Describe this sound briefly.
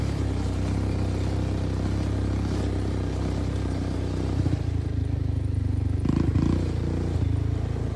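A motor vehicle's engine running steadily, a constant low drone, with a few clatters and knocks now and then.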